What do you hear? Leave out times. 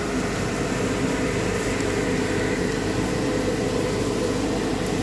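Drum coffee roaster's cooling tray running steadily: the stirring arm sweeps freshly roasted beans round the perforated tray while the fan draws air through them, a continuous machine whir with the churning of the beans. This is the cooling stage just after the roast is dropped.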